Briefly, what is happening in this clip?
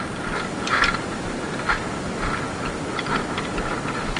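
Irregular light plastic clicks and taps of Nerf blasters, magazines and darts being handled.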